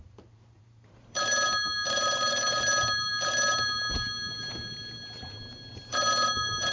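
Telephone ringing for an incoming call: a loud, stuttering ring starts about a second in and fades away slowly, then a second ring starts near the end.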